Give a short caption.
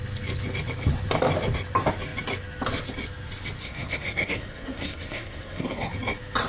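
Clatter of plates and cutlery.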